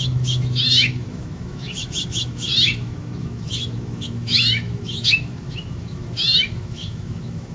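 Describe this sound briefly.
A flock of house finches chirping.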